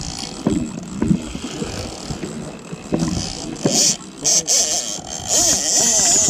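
Noise on a fishing boat at sea: a steady hiss that grows much louder about five and a half seconds in, with a few knocks.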